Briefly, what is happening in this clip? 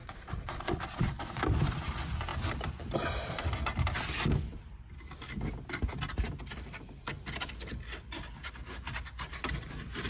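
Old, deteriorating trim covering being peeled and scraped by hand off a rusted metal quarter-window trim panel where it was heavily glued: irregular rubbing and scraping.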